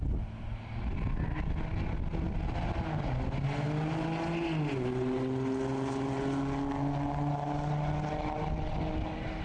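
Diesel pickup trucks launching in a drag race and accelerating hard down the strip. Engine pitch climbs, drops sharply with an upshift about four and a half seconds in, then climbs again as a truck passes close.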